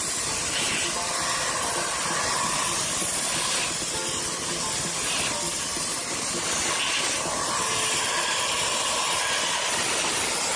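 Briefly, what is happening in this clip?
Compressed-air blow gun blowing air over a rubber dashboard tray mat.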